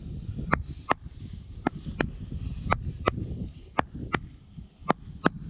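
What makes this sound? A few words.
footsteps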